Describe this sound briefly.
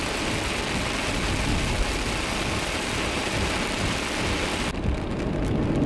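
Steady hiss of heavy rain and of tyres spraying through standing water on flooded streets.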